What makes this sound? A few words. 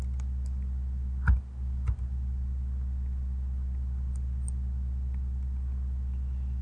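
keyboard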